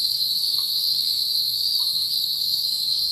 投64鄉道, 桃米里Puli Township - in the morning
in the morning, Bird sounds, Cicadas sound
Zoom H2n MS+XY
Nantou County, Puli Township, 水上巷, 8 June